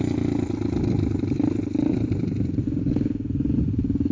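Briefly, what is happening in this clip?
Off-road dirt bike engine revving up and dropping back again and again as it is ridden on a dirt track.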